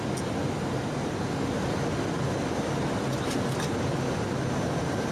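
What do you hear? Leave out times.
Steady cockpit noise of an airliner on approach: air rushing past the nose over a low engine hum, with a few faint clicks.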